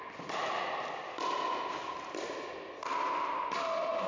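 Pickleball rally: sharp hollow pocks of paddles hitting the plastic ball, about six in quick succession, each ringing and echoing in a large hall.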